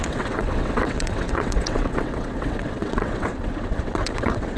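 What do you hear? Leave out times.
Bicycle rolling fast over a rough, muddy dirt track: a low rumble from the tyres with irregular clicks and rattles.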